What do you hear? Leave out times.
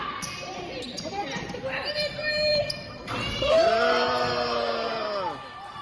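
A basketball being dribbled on a hardwood gym floor during a game, amid shouting voices.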